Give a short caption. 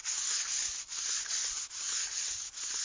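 220-grit sandpaper wrapped around a Japanese arrow cane dart shaft, first crinkling as it is handled.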